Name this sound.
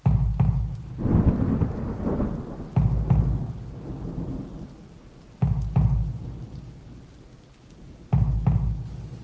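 drum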